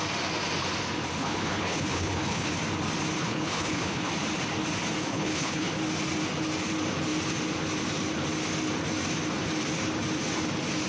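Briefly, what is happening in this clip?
Automatic tableware packing machine, folding napkins and wrapping them with plastic cutlery in film, running steadily.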